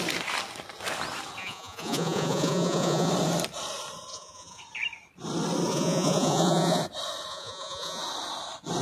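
Indian cobra hissing with its hood spread: three long hisses, each about a second and a half, a few seconds apart, its defensive warning at being disturbed.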